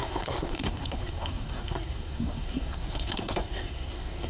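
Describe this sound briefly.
Footsteps on loose shoreline rock.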